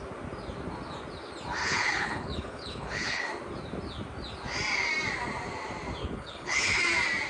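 Newborn lion cub crying with raspy, cawing calls, four in a row about one to two seconds apart.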